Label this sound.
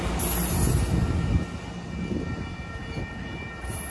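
passenger train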